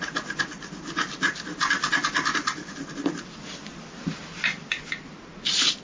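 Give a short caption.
Wooden stylus scratching the black coating off a scratch-art sheet in quick short strokes.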